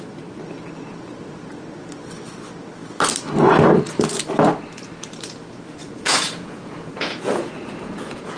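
A box cutter slitting the seal stickers on a cardboard phone box, then the box being handled, with short scrapes and sharp knocks; the first and loudest cluster comes about three seconds in, with single clicks after it.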